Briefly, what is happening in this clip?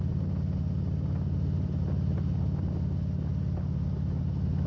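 Harley-Davidson Road King V-twin engine and exhaust running steadily at cruising speed, heard from on the bike over wind noise.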